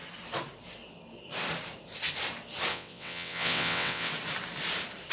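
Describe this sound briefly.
Hands sweeping and rubbing over paraglider nylon fabric.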